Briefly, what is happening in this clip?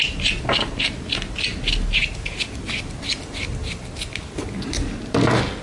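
Hands fiddling with tiny M2 screws and rubber damper grommets, a quick run of small clicks and rubbing as the grommets are pushed onto the screws.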